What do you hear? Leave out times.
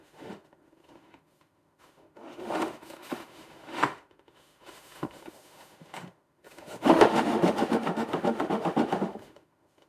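Hands handling and opening a cardboard toy box: scattered taps, scrapes and rustles of cardboard.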